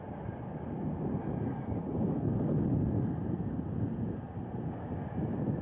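Wind buffeting the camcorder's microphone: an irregular low rumbling that swells and fades.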